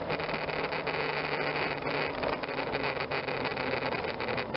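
Honda Gold Wing motorcycle riding along at town speed: a steady engine hum under wind noise on the bike-mounted microphone.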